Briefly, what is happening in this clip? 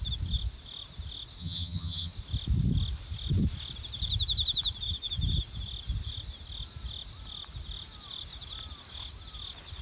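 Crickets and other insects chirring in rapid pulsed trills over a continuous high-pitched drone.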